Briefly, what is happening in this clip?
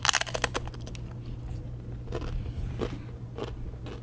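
A thick tortilla chip.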